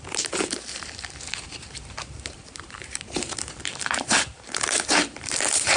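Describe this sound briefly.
Hands squishing and kneading slime mixed with foam in a glass dish: wet, irregular crackling and squelching.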